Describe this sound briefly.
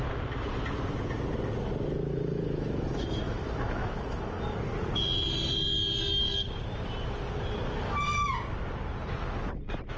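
Steady wind and road noise of riding a scooter in traffic.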